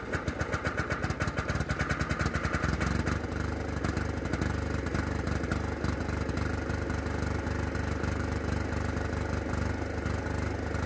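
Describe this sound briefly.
5 kW diesel generator engine running in the cold at −5°C, heard at its exhaust outlet, just after a cold start.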